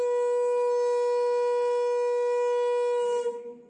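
Conch shell (shankha) blown in one loud, steady note that fades out about three and a half seconds in.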